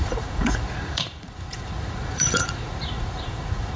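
Hard lumps of bituminous coal clinking as they are handled and knocked with a small hatchet on a wooden chopping block. There are a few sharp clinks: the sharpest comes about a second in, and a close pair with a brief ring comes past the middle.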